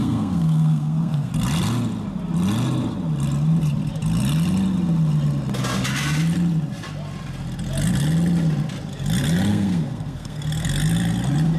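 Mazzanti Evantra's V8 engine revving in repeated short throttle blips, the pitch rising and falling about every second and a half, as the car is eased along a transporter ramp.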